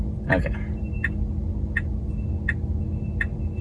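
Car turn-signal indicator ticking steadily inside a Tesla Model 3's cabin, about three ticks every two seconds, over a low steady hum. A faint high thin tone comes and goes between the ticks in the second half.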